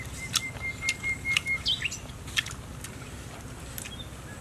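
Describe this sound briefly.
Birds calling: repeated short chirps and two long, even trills of evenly spaced notes.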